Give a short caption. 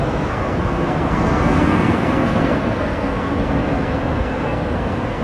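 Two-car Tatra T3SUCS tram set running along the street rails.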